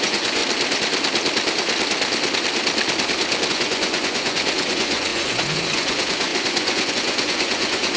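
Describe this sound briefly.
Toko 810 small offset printing press running steadily through a print run, a fast continuous mechanical clatter.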